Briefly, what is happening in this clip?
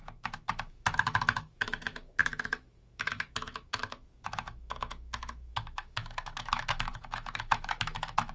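Fnatic Streak 65 LP low-profile mechanical keyboard being typed on, foam added inside its case, giving a solid sound.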